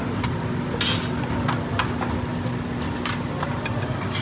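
Metal ladle scraping and clinking against the inside of a large metal pot as it stirs and lifts out pieces of cooked meat: a few irregular scrapes and clinks, the longest a little under a second in, over a steady low rumble.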